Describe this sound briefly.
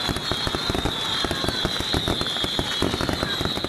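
Strings of firecrackers going off in a dense, continuous crackle of rapid pops, with a steady high hiss above them.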